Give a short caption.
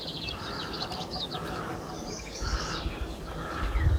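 Wild songbirds chirping and singing, with two long trills, over a quiet outdoor background.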